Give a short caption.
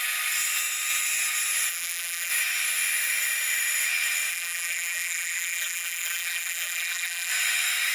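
Bandsaw running steadily while its blade cuts a curve through a wooden board, making a continuous whine and hiss.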